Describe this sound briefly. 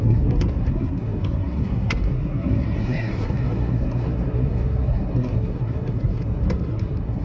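Steady low drone of a car's engine and tyres on the road, heard from inside the cabin while driving.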